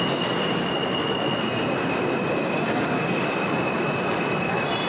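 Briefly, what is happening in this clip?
R160 subway train running along the rails, a steady loud rumble of wheels on track.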